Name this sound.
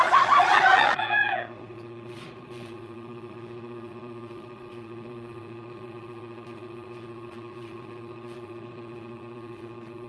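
rooster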